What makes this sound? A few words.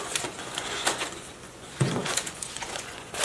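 packing paper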